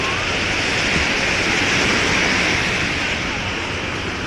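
Small Lake Michigan waves breaking and washing up on a sandy shore in a steady wash, with wind on the microphone.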